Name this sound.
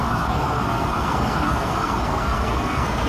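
siren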